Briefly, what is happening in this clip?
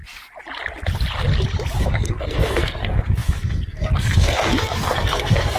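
Water sloshing and splashing close to the microphone as a Siberian husky swims.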